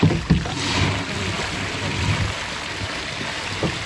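Water splashing and sloshing as a net full of tamban sardines is hauled alongside a wooden outrigger boat and the fish are scooped aboard, with a few dull knocks against the boat, two close together near the start and one near the end.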